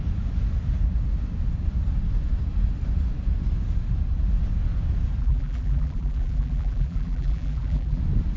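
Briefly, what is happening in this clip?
Freight cars of a mixed freight train, tank cars and covered hoppers, rolling past: a steady, loud rumble of steel wheels on rail.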